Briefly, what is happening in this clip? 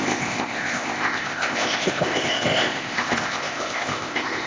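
Water splashing and churning in a swimming pool as a swimmer kicks and strokes on her back, with a steady run of irregular splashes.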